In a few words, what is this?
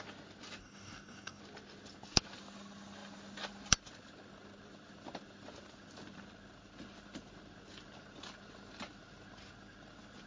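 clicks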